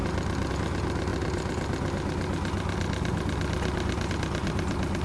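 Westerly Centaur's inboard diesel engine running steadily at low revs, with a fast, even beat.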